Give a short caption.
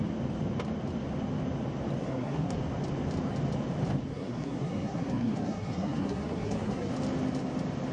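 Steady cabin noise inside an Embraer ERJ-145 regional jet climbing out after takeoff: the rush of air and the drone of its rear-mounted Rolls-Royce AE 3007 turbofan engines, with a low steady hum.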